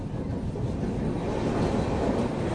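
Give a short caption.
Wheels of a moving express train clattering steadily over the rails, heard from an open coach door.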